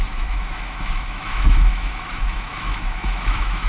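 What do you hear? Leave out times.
Wind buffeting a helmet-mounted GoPro on a downhill mountain bike descent, a steady rush with a heavy low rumble, mixed with the bike rattling and knocking over a rocky trail.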